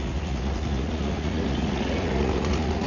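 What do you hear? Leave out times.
Street traffic.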